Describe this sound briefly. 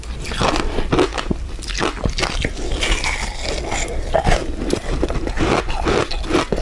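Close-miked crunching and chewing of hard frozen ice, a rapid run of sharp crunches bitten and ground between the teeth.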